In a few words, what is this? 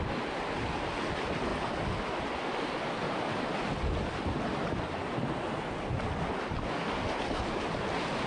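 river rapids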